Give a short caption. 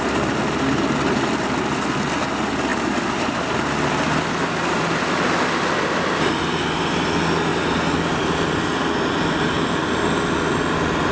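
Kubota M6040SU tractor's four-cylinder diesel engine running under load as it works through deep mud.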